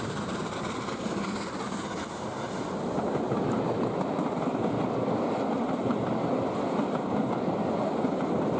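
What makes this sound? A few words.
steam train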